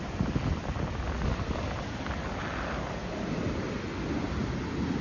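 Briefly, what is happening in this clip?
Ocean surf breaking and washing up a sandy beach, with wind buffeting the microphone in gusts.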